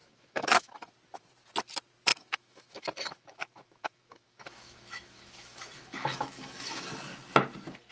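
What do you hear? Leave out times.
Wooden parts and tools being handled.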